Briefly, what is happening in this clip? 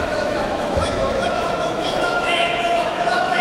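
Dull thuds of wrestlers' bodies and feet hitting a foam wrestling mat, a few times, with voices calling out in a large reverberant hall.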